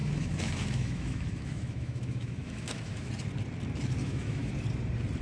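Steady low motor-like hum, with two sharp clicks about a half and two and a half seconds in.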